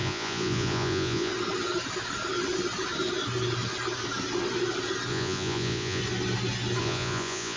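Bandsaw running steadily, its blade cutting into a turned maple cup.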